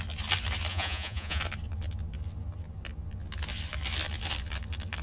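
Clear plastic bags of diamond painting drills crinkling and rustling as they are handled, in two spells with a few sharper crackles, over a steady low hum.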